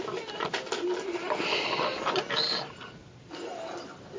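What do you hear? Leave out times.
Small plastic building-toy pieces clicking and knocking as a figure is handled.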